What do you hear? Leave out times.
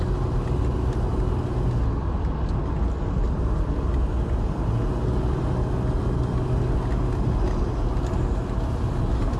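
Car interior noise while driving at road speed: steady road and engine rumble through the cabin.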